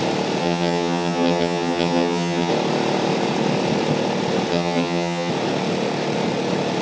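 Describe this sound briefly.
Motorcycle riding on the open road.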